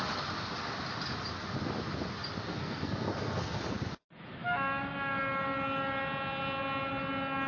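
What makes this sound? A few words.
train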